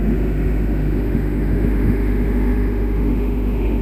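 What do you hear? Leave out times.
Aquarium filter and circulation pump running, a steady electric hum.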